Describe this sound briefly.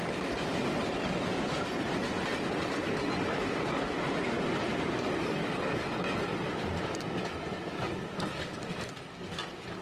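A steam-hauled train of passenger coaches running past, its wheels clicking over the rail joints.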